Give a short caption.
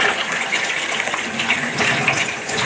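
Water running steadily, as from a tap, with a few short knocks along the way.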